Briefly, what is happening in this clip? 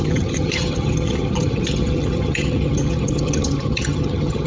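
Close-up eating sounds: a metal fork tapping and scraping in a bowl, with wet slurping and chewing of creamy Alfredo noodles.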